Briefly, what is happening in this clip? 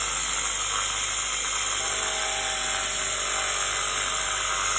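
Bench grinder running, with the steel jaws of cuticle nippers pressed against its spinning wheel: a steady grinding hiss over the motor's hum.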